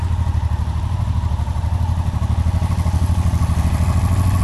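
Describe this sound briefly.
A few clicks and rustles of handling.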